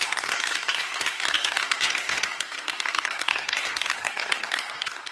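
Applause: many people clapping together, a steady dense patter that slowly fades toward the end.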